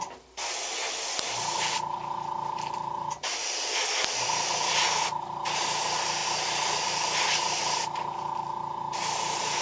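Iwata HP-CS airbrush spraying thinned paint onto a lure in four hissing bursts of one to two seconds each, with short pauses between them. A steady hum with a tone in it runs underneath and drops out briefly a few times.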